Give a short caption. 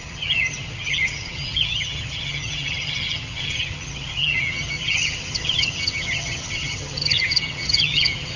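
Outdoor bird chorus: many small birds chirping in short, quick calls over a low steady rumble.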